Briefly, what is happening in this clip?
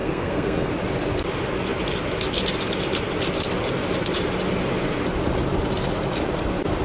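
Washi tape being peeled off watercolor paper.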